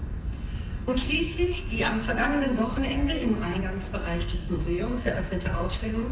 ratingen, grabenstrasse, stadtmuseum - ratingen, grabenstrasse, stadtmuseum, eröffnung
kurzausschnitt einer eröffnungsrede der ratinger bürgermeisterin
- soundmap nrw
project: social ambiences/ listen to the people - in & outdoor nearfield recordings